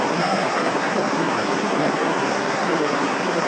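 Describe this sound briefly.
River water rushing, a steady even rush with no change.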